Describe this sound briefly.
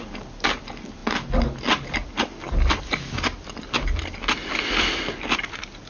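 Close-miked crunching and chewing of fresh cucumber slices.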